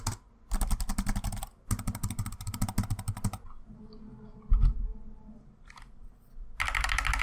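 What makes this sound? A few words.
computer keyboard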